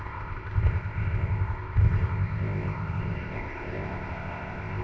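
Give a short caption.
ATV engine running under way, its pitch dropping and climbing back up several times as the throttle or speed changes.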